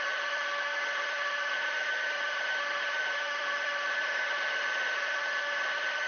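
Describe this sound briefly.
Electric heat gun running steadily with a constant whine over a rush of air, blowing hot air onto an aluminum crankcase to expand it before a ball bearing is pressed in.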